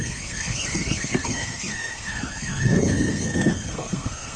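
Spinning fishing reel being cranked to bring in a hooked fish, giving a thin, wavering high whine that rises and dips in time with the handle. A louder rush of wind and water comes about three seconds in.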